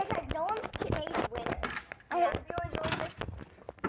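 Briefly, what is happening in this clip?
Children talking, unclear to the recogniser, with many short clicks, knocks and rustles of a camera being handled.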